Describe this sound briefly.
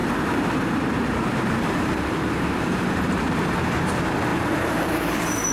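Fire engines' diesel engines running with a steady rumble, mixed with traffic noise.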